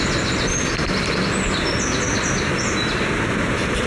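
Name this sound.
bird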